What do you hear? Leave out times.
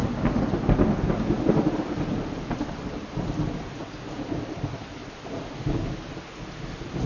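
Thunderstorm.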